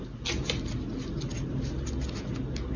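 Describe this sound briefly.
Banknotes in clear plastic sleeves being handled and leafed through: repeated short crinkles and rustles of plastic and paper, over a steady low hum.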